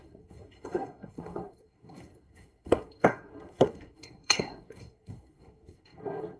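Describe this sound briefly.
A metal fork stirring a chopped salad in a ceramic bowl: soft rustling of the wet vegetables with irregular sharp clinks of the fork against the bowl.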